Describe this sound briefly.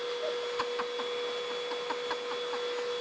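Vacuum cleaner running steadily with a constant high whine.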